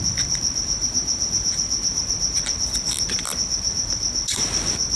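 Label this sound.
cricket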